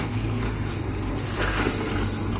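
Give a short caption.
Excavator diesel engine running steadily while its hydraulic crusher jaw breaks up reinforced concrete. Irregular cracking and crunching of concrete and falling rubble runs over the engine drone.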